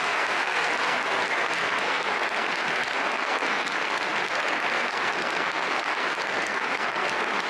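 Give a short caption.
A large lecture-hall audience applauding steadily: sustained clapping with no letup.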